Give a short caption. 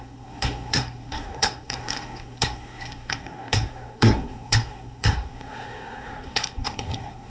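Casino chips clicking against each other as they are picked up off the craps layout and stacked in the hand. The clicks come singly and in short runs at irregular intervals.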